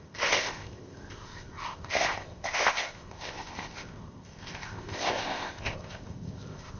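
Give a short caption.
Potting soil mix being dropped by the handful and spread into a plastic seedling tray, giving about five short, gritty rustles.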